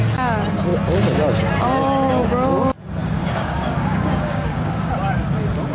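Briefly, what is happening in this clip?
Car engines idling with indistinct voices talking over them.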